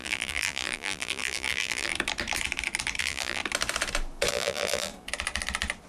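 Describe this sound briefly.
Fast, continuous typing on a stock Drop CTRL mechanical keyboard with unlubricated switches and unmodified stabilizers: a dense clatter of key strikes.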